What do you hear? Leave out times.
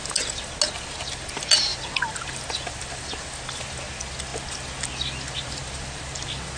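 Scattered short clinks and splashes of fish soup being spooned into a ceramic bowl, about a dozen of them, irregularly spaced.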